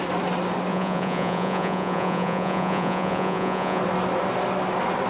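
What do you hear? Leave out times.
Škoda 15TrM trolleybus driving in city traffic, heard from the cab.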